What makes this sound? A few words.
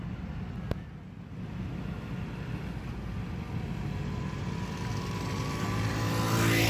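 motorcycle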